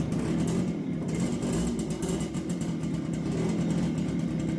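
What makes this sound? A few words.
motorcycle engine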